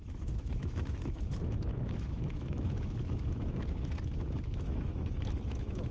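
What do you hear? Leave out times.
Mountain bike riding fast down a leaf-strewn dirt trail: wind rushing on the microphone, tyres rolling over leaves, dirt and roots, and the bike rattling and knocking over bumps.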